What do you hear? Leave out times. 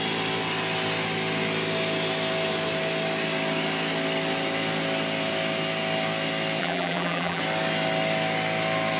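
Pressure washer running in the background: a steady drone of several hum tones with hiss over it.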